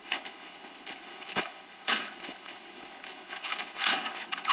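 Akai CS-M40R cassette deck's eject and door mechanism: a light click as the eject button is pressed, a sharp click about two seconds in as the cassette door opens, then a cluster of plastic clicks and clatter, loudest just after four seconds, as a cassette is handled in the open door.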